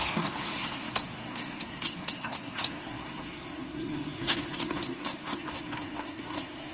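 Bearded dragon eating Dubia roaches from a stainless steel bowl: quick, crisp clicks and crunches in clusters, with short pauses between them.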